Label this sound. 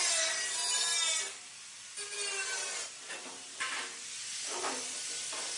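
bumper scraping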